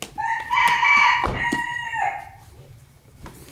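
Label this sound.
rooster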